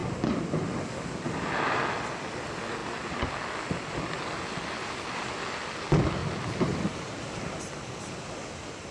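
Fireworks display heard from afar: aerial shells bursting with booms, two loud ones about six seconds apart and a few softer thuds between, over a steady background hiss.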